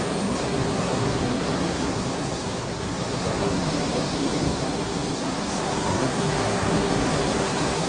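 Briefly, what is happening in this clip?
Atlantic Ocean surf washing onto a sandy beach: a continuous rush of waves that slowly swells and eases.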